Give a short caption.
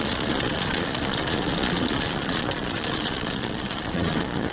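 Steady hiss of rain and tyres on a wet highway, heard from inside a moving car.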